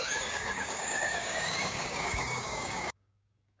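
Electric remote-control car running, its motor whining with a wavering pitch over a loud, steady hiss, cutting off suddenly about three seconds in.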